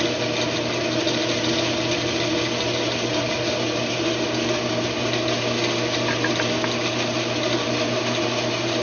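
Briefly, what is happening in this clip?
Bandsaw motor and blade running with a steady hum.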